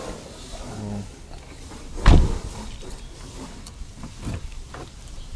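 A 2005 Hyundai Elantra's driver door shut with one sharp, loud bang about two seconds in. Small key and lock clicks follow.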